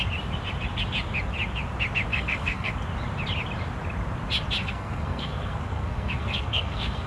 Huanhe W. Rd., Banqiao Dist., New Taipei City - Wetlands
Wetland, Bird calls
Rode NT4+Zoom H4n